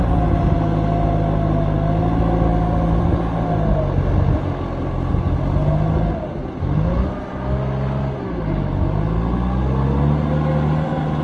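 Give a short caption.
Kubota M9540 tractor's four-cylinder diesel engine running under working load.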